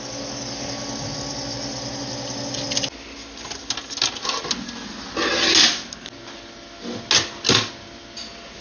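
A drinks refrigerator hums steadily for about three seconds. Then a wooden book stand is slid out of a shelf and handled: light clicks, a scraping slide about six seconds in, and two sharp wooden knocks close together near the end.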